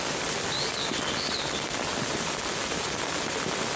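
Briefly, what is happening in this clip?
Steady rain falling on hard surfaces.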